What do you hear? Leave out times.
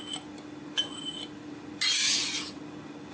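Metal palette knife scraping thick, freshly mulled watercolor paint off a glass slab and wiping it into a glass jar.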